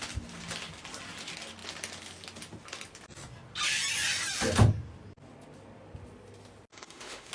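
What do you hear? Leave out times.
Plastic chip bag crinkling and rustling under a blanket in several short bursts.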